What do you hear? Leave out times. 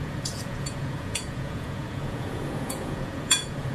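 Metal tongs and a fork clinking against a ceramic plate while shredding boiled chicken, with scattered short clinks.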